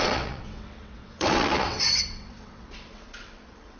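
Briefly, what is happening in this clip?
Hammer blows on a metal pipe driving a tapered roller bearing down onto a motorcycle steering stem.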